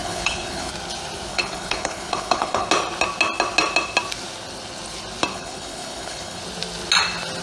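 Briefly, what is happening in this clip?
Stovetop pressure cooker venting steam through its whistle weight.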